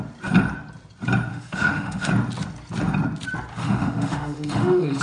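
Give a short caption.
Wooden and metal handling noises as a basket fruit press is set up.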